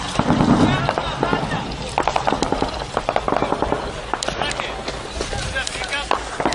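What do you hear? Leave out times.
Volleys of rifle gunfire, many rapid shots overlapping, with men shouting over them.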